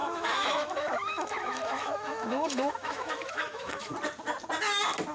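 Chickens clucking close by, several short calls overlapping, with one louder, sharper call about four and a half seconds in.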